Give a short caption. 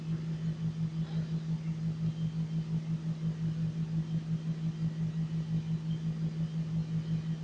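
A steady low hum, unbroken, pulsing quickly and evenly in level.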